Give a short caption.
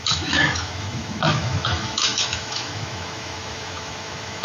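Stylus pen tapping and scratching on a tablet while handwriting, making a scatter of faint, irregular clicks.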